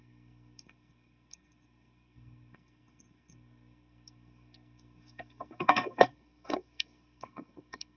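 Small metallic clicks and taps of hand tools against a metal bench vise, with a louder burst of clicking and rattling about five and a half seconds in and a few more clicks after it. A faint steady hum runs underneath.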